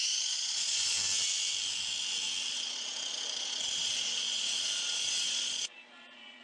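Handheld cordless power tool working a steel rod, spinning up to a steady high whine at the start and cutting off suddenly about six seconds in.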